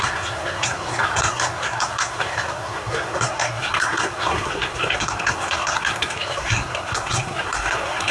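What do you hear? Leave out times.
HO-scale model train running past on sectional track, its coach wheels giving a steady stream of light, irregular clicks over a low hum.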